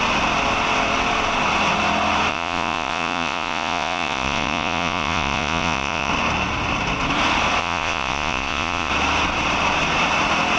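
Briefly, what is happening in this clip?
Street stock race car's engine heard from inside the cockpit, running hard and loud, its pitch rising and falling again and again as the car laps the oval, over a constant rush of road and wind noise.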